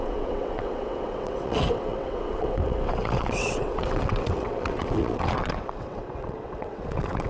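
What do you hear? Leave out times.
Crinkling of a clear plastic raincoat with scattered handling clicks and knocks, over a faint steady hum.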